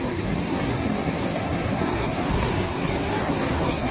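East Inlet, a mountain creek, rushing steadily in whitewater over rocks and fallen logs.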